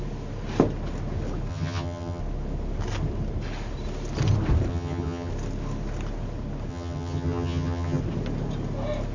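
Boat engine running steadily at low speed under wind and water noise, with a few brief knocks.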